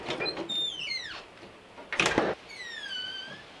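A glass-panelled porch door being opened. High squeaks slide down in pitch about a second in, there is a short loud rush of the door moving just after halfway, then another squeak falls and levels off.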